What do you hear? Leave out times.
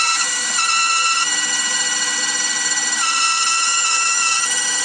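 Bandsaw running, its blade cutting a curve through a wooden board.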